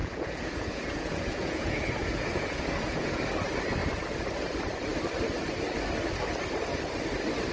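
Steady drone of running vehicle engines, mixed with an even hiss like wind on the microphone, holding level without any sharp events.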